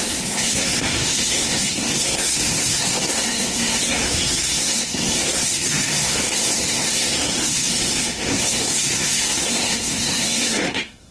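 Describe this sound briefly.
Battery-and-neodymium-magnet train running through a bare copper wire coil: a loud, steady metallic rattle of the magnets scraping along the wire turns.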